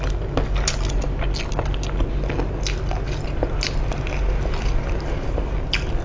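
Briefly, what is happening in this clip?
Close-up chewing and mouth sounds of a person eating rice and curry by hand, with many short crisp clicks and crunches.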